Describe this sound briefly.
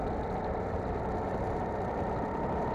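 Go-kart engine under full throttle, its pitch climbing steadily along a straight.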